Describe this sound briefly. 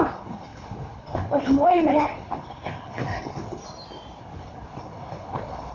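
A child's voice without clear words.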